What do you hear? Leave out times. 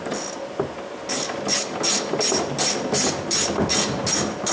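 Hand ratchet with an extension socket driving a door-panel screw into plastic. A few faint handling ticks come first.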